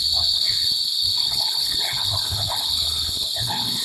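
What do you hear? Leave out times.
Steady, high-pitched drone of an insect chorus.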